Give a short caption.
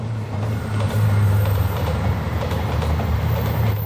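JR Shikoku 2700 series diesel limited express passing at speed, with its diesel engines running and wheels clicking over the rail joints.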